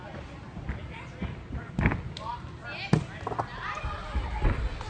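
A gymnast's hands and feet thudding onto the spring floor and mats while tumbling: about four sharp impacts, roughly a second apart, with voices in a large gym.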